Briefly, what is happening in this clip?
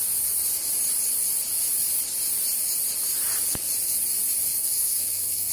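Steady high-pitched chorus of insects chirring in dry summer grass and scrub.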